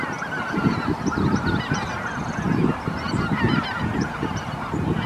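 A large flock of geese honking, many calls overlapping in a continuous chorus, over a low, uneven rumble.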